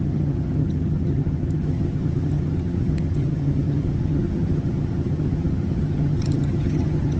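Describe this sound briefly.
Steady low rumble of engine and airflow noise inside the cabin of a Boeing 787-9 Dreamliner climbing out after takeoff, with a few faint clicks.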